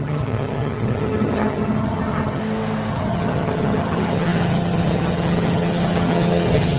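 BMW E9 3.0 CSL Alpina race car's straight-six engine running at steady, fairly even revs as the car comes through a corner and passes close by. It grows louder as it nears, with a rush of noise near the end as it goes past.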